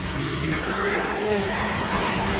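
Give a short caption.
Brushless electric motor of a 1/12-scale radio-controlled Bluebird K7 model hydroplane running at speed, a steady whine over the rush of its hull on the water.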